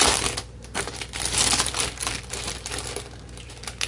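Clear plastic packaging bag crinkling as it is opened and a planner cover is slid out of it: one loud crackle right at the start, then scattered lighter crinkles that thin out over the second half.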